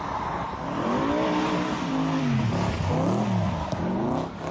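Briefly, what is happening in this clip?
Drift car's engine revving hard, its pitch rising and falling several times as the car slides sideways through a corner.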